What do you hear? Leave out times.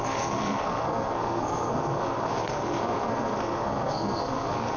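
Footsteps through dry leaf litter over a steady background noise.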